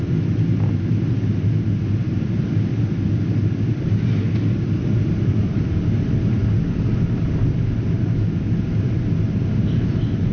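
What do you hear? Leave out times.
Steady low rumble of a Boeing 777-200ER's engines and rushing airflow, heard inside the passenger cabin while the airliner descends on approach.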